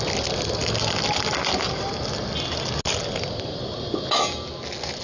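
Bars of soap being set down and pushed around in an empty stainless steel pot: scraping and small knocks of soap on steel, with one sharp knock about four seconds in.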